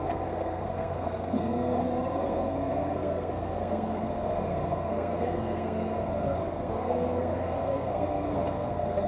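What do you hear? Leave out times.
Massey Ferguson 3115 tractor engine running steadily, with a voice talking underneath.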